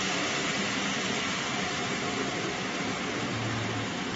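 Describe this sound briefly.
Model railroad diesel locomotives running along the layout track, giving a steady mechanical hum with a faint low engine-like drone.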